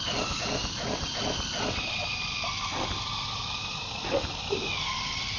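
A small Lego Technic electric motor whirring through its gear train as the walker's legs push through water beads, with quick clicking of about five a second that thins out into scattered clicks after a couple of seconds.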